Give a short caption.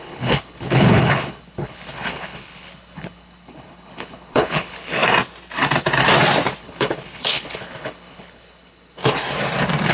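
A cardboard shipping box being opened by hand: scattered knocks and thunks on the cardboard with tape tearing as the flaps are pulled open.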